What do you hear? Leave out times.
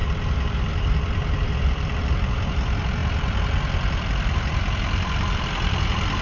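Road traffic: cars and buses running in slow, heavy traffic, a steady engine rumble and road noise.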